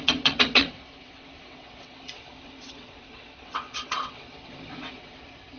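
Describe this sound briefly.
Metal spoon clinking and tapping against a stainless-steel bowl while stirring chocolate melting with oil.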